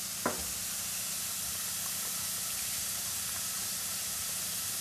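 Lionfish nuggets frying in hot canola oil in a pan: a steady sizzling hiss. A single light click about half a second in.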